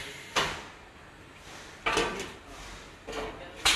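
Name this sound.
candy machine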